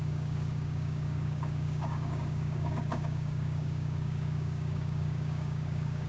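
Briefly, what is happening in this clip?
Steady low mechanical hum of a motorized display turntable turning, with a few faint ticks.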